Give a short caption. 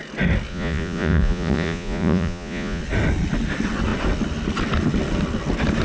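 Mountain bike descending a rough dirt singletrack: tyres rolling over dirt and rocks, with frequent knocks and rattles from the bike over bumps.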